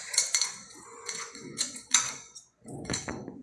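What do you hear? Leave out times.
Chrome shower fittings being handled and screwed together by hand: scattered small metallic clicks and scrapes.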